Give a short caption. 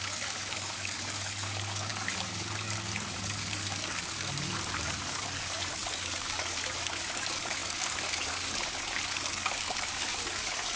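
Water from a garden fountain falling from its upper basin and splashing into the pool below.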